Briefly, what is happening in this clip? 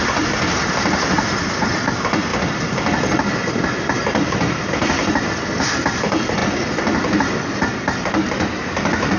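Passenger train coaches rolling past close by.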